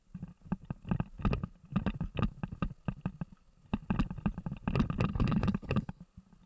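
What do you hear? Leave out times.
Action camera jolted hard over a rough dirt trail: an irregular stream of knocks and rattles over a low rumble.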